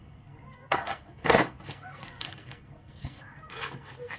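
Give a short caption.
Grey plastic model-kit sprues being handled and swapped.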